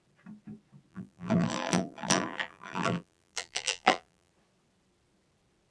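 Metal clicks and scraping rattles as a four-jaw scroll chuck is screwed onto the wood lathe's threaded spindle. A few small knocks lead into a run of rattling, then a quick series of sharp metal clicks about three and a half seconds in.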